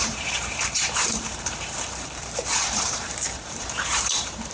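Hard-boiled egg wrapped in a paper towel being squeezed and rolled in gloved hands, its shell cracking under the crinkling paper. Faint, scattered scratchy crackles, the sharpest near the end.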